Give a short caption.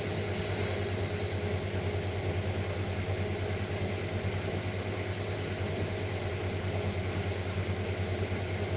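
Steady low hum with faint higher tones and a light hiss, unchanging throughout, with no other events.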